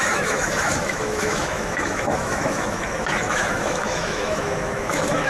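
A spoon stirring chicken pieces in thick gravy in a metal pot: a handful of light, scattered clicks and knocks of the spoon against the pot over a faint steady background hiss.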